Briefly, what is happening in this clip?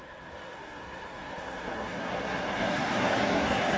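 Class 66 diesel-electric locomotive, its two-stroke V12 engine running, passes at speed hauling Mk3 carriages.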